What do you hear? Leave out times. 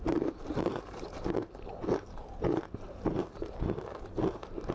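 A person eating crunchy food close to the microphone.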